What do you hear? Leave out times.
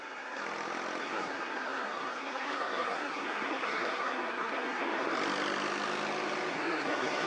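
Road traffic engines running.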